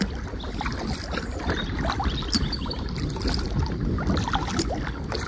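Sea kayak being paddled: water lapping and splashing in many small irregular splashes around the hull and paddle, over a steady low rumble of wind on the microphone.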